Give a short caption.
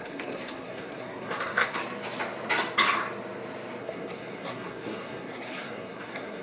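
A dog going at a window after a moth makes a few short clinks and taps.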